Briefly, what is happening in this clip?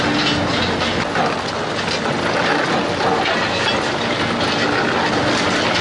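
Hydraulic demolition excavators crushing reinforced concrete with crusher and pulverizer jaws: the machines run continuously while concrete cracks and grinds and steel scrapes.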